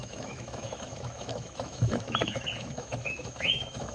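Palm wine being poured from a plastic gallon container into a plastic jerrycan: irregular gurgles and small knocks of liquid and plastic, with a couple of short rising gurgles near the middle and end.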